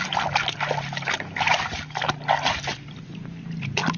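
Muddy water sloshing and splashing in a plastic tub as a hand swishes a small plastic toy bus back and forth to wash it, easing off briefly about three seconds in.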